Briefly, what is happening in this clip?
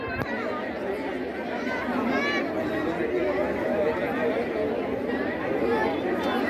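Crowd chatter: many people talking at once, with overlapping voices.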